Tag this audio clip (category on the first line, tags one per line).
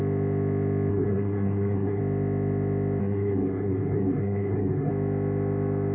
Sound effects > Objects / House appliances
appliances
deep
home
household
indoor
low